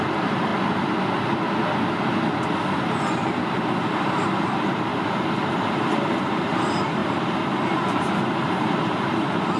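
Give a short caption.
Steady cabin noise inside an Airbus A220-100 jetliner at cruise: an even rush of airflow over the fuselage blended with the hum of its Pratt & Whitney geared turbofan engines, unchanging throughout.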